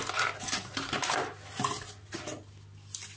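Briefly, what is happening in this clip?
Cardboard packaging being handled: box flaps and cardboard inserts rustling and scraping around a boxed UV steriliser.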